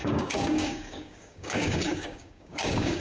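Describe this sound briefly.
Tool work on the rivets of a motorcycle brake disc.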